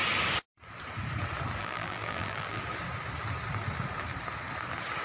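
Strong cyclone wind buffeting the microphone over the rush of rough surf. The sound drops out briefly about half a second in, then carries on.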